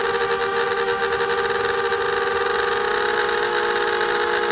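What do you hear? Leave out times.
Electric motors and propellers of a small drone whining steadily as heard from its onboard camera.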